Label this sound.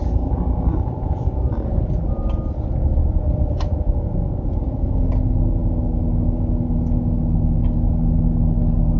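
backup alarm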